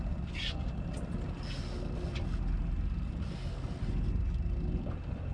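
Boat engine running steadily at trolling speed, a constant low drone with a faint steady hum above it, and a few brief hisses over it.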